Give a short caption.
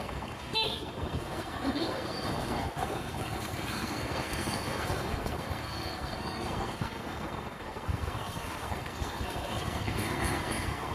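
Motorcycle riding through traffic: steady engine and wind noise at the rider's helmet camera.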